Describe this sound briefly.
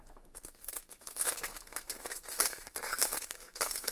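Baseball card pack wrapper crinkling and tearing as it is worked open by hand, a stubborn pack that resists opening.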